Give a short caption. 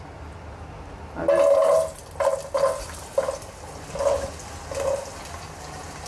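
Chopped vegetables frying in hot oil in a pan.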